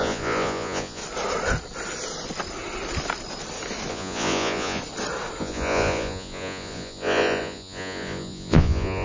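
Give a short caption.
Footsteps tramping through leaf litter and forest undergrowth, over a steady high-pitched insect drone. A few sharp snaps stand out.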